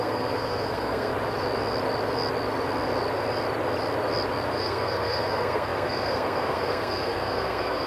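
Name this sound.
cricket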